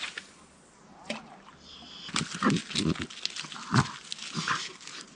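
A French bulldog snorting and snuffling in short bursts, with scattered clicks and scuffs.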